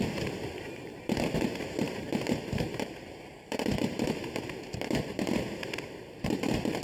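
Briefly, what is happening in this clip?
Fireworks display: a continuous barrage of sharp bangs and crackling, coming in dense clusters that start up again abruptly several times.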